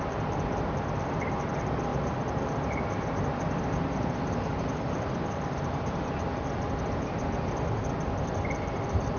Stuart Street Park, Perth, Western Australia - Cicadas and Birds in Small, Urban Park.
Classic beginning of summer sounds for Perth. Not a great recording, needed a 200hz high pass filter because of the traffic and wind noise, but it captures a sense of place and season. I was facing into the small, grassy hedge. Zoom h2n with Zoom windscreen and ATX m40x cans.